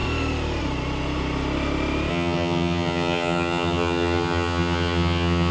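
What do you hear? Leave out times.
Suzuki GSX-R125's single-cylinder engine under way.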